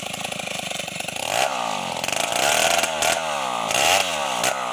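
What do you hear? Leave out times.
Two-stroke chainsaw cutting through a felled tree trunk.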